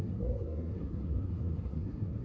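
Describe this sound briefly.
Steady deep cabin rumble of an Airbus A320neo with Pratt & Whitney PW1100G geared turbofans, heard from inside the passenger cabin.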